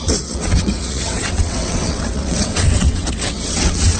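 Cardboard box flaps and the plastic bag around a subwoofer rustling and scraping as a hand reaches into the box to work the speaker out, with a few light knocks.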